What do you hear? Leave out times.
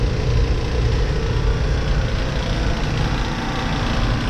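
Steady, loud drone of running shipboard machinery.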